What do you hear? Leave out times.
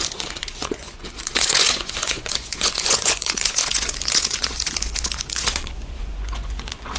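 Close-miked crinkling and crunching from eating a KitKat chocolate wafer bar.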